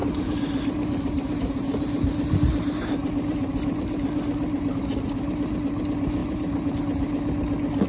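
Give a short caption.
A boat's outboard motor idling with a steady low hum.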